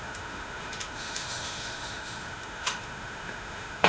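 Light clicks and faint metallic clinks of small hardware being handled. A single sharp knock about four seconds in is the loudest sound.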